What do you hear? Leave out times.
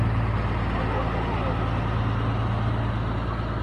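A semi truck's diesel engine running at a crawl as the rig passes close by, a steady low hum. Voices call out over it.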